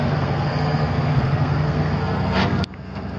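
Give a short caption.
Eight-cylinder gas engine of a 1973 Dodge 600 grain truck running steadily.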